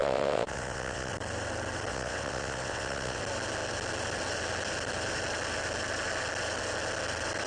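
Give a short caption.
Monarch gyroplane's engine and propeller running steadily in low-level flight. The tone and loudness shift abruptly a few times.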